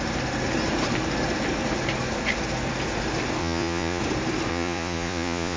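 Steam locomotive moving slowly towards the listener: a steady rumble and hiss of steam.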